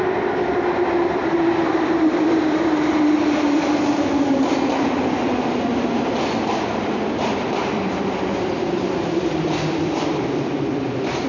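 Em-501/Ema-502 metro train pulling into a station and braking. Its traction motor whine falls steadily in pitch as it slows, and sharp wheel clicks over the rail joints come in during the second half.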